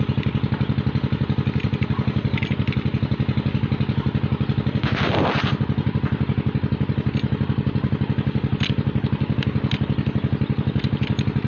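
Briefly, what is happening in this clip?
A small engine runs steadily nearby with a low, even, fast pulsing.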